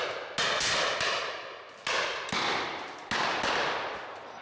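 A rapid volley of shotgun shots from several guns at driven pheasants: about seven reports, some in quick pairs, each ringing on in a long echo through the trees.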